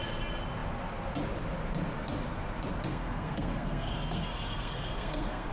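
Writing on a board: the tip taps and scrapes as letters and underlines are drawn, giving irregular light ticks, with a faint high squeak a little after three and a half seconds in.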